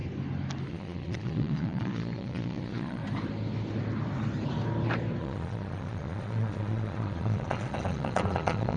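A vehicle engine running steadily with a low hum, with scattered sharp clicks and a quick run of rattling ticks near the end.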